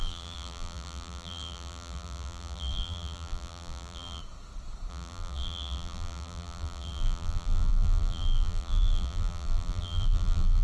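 Golden eagle chick giving thin, high food-begging calls, a short drooping chirp about once a second. A low wind rumble on the microphone grows louder near the end.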